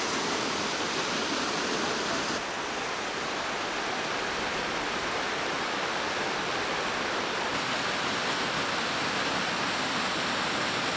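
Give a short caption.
Waterfall pouring onto rocks into a pool, heard up close as a steady, dense rush of splashing water.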